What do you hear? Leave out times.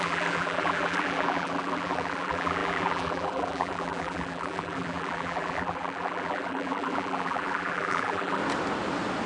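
Seaside outdoor ambience.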